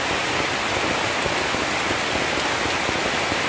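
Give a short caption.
Heavy rain pouring down steadily, a loud even hiss.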